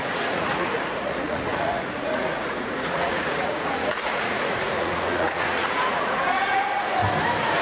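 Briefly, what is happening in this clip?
Ice hockey play heard from the stands of an indoor rink: a steady mix of spectators' chatter and shouts in the echoing hall, broken by scattered sharp knocks of sticks, puck and boards.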